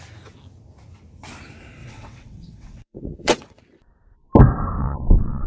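An outdoor blast: a sudden loud bang, then a second bang about three quarters of a second later, with a rumbling noise between them. Before the bangs there is only faint background noise and one sharp click.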